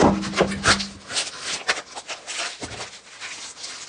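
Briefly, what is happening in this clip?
Scattered metallic clicks and scrapes of a four-way cross lug wrench working the lug nuts off a minivan's front wheel.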